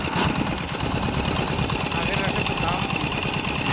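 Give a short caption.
Small stationary single-cylinder diesel engine running steadily, belt-driving a sugarcane juice crusher whose rollers are squeezing cane.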